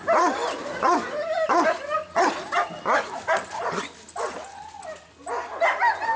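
German shepherd barking in a rapid run of sharp barks, about two to three a second, pausing briefly a little past the middle and then starting again. It is agitated barking at a bite sleeve during protection training.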